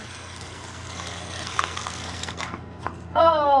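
Toy slot cars' small electric motors whirring around a plastic track, with a few light clicks, the whir dying away about two and a half seconds in; near the end a person exclaims "Oh".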